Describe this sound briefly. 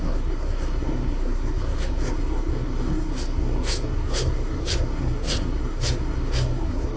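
Steady low rumble under the strokes of a fine-tip ink pen on sketchbook paper.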